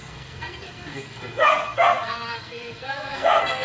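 A dog barking four times in two quick pairs, over people chatting.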